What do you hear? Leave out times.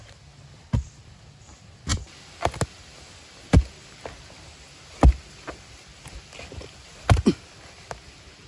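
Long-handled hoe chopping into damp clay soil.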